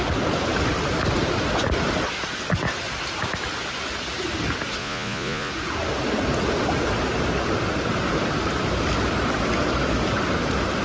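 Fast-flowing river rushing past, a steady wash of water noise. A handful of short, sharp clicks and knocks come between about one and four seconds in.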